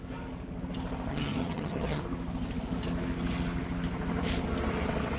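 Steady engine drone with a constant low hum and a few faint ticks.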